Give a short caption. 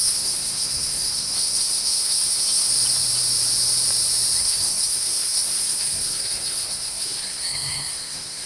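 Steady high-pitched insect chorus, two continuous buzzing bands, with a few short bird chirps scattered through it.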